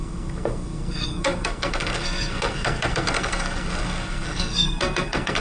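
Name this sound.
coins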